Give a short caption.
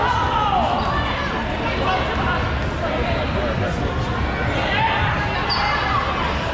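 Dodgeballs bouncing and smacking off the gym floor, walls and players, with a few sharper hits standing out, over constant calling and chatter from many players across the courts.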